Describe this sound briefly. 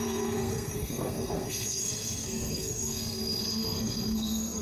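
Norfolk Southern intermodal train's cars rolling past, wheels squealing in several steady high tones over the rumble of the cars.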